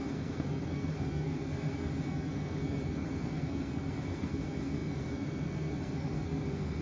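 Steady hum and rushing air of the cabin heating running in a VW Sharan, with the D3WZ diesel auxiliary water heater working as a parking heater. A faint steady high whine sits over it.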